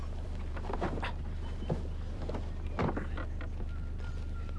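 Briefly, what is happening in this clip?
Birds chirping with short whistled notes and glides over a steady low hum of outdoor ambience.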